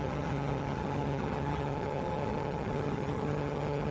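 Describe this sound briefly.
Heavy multi-axle modular transporter hauling a large tank, its engine running steadily under load. Over the low rumble there is a steady whine.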